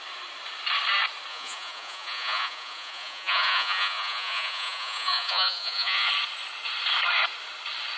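Spirit box sweeping through radio stations: a steady hiss of static broken every second or so by short bursts of noise and clipped radio voice fragments. The loudest fragment, about five and a half seconds in, is taken by the investigator for the name "Will".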